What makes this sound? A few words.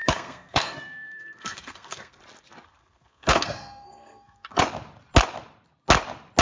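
pistol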